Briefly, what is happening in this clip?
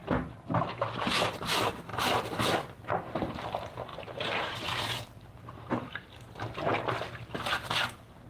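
Water splashing and sloshing in irregular bursts as clothes are washed in water, with short pauses between clusters.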